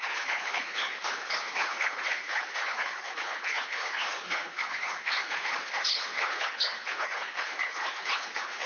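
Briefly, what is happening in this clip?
Audience applauding in a hall.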